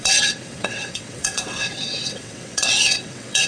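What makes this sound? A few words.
spoon and pan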